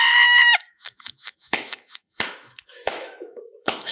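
A woman's high-pitched shriek of laughter lasting under a second, then about four sharp smacks, roughly one every 0.7 s, with faint breathy sounds between.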